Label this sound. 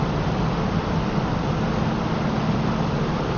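metro train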